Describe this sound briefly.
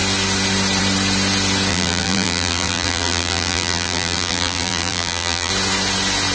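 Electric hand drill running steadily at an even pitch, boring into a wooden door panel with a 9.5 mm Miranda HSS metal-and-wood bit. The bit is cutting slowly and heating up without getting through the wood.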